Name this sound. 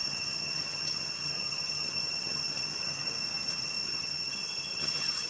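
insects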